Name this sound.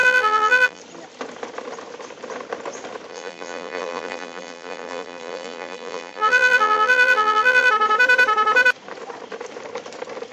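vehicle horn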